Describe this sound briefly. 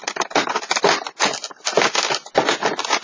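Cardboard advent calendar packaging rustling and scraping in quick, irregular crackles as a pencil is worked out of a tight compartment.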